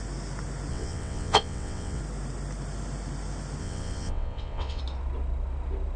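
Steady low hum and hiss of background noise, with one sharp click about a second in; the hum changes abruptly about four seconds in.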